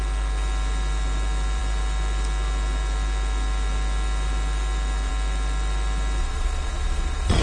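Steady electrical mains hum on a microphone or audio line, a buzz made of many evenly spaced overtones that holds unchanged; the buzz cuts off just before the end.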